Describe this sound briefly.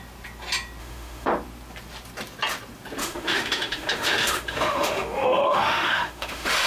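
Scattered clicks and knocks of small parts and tools being handled on a workbench.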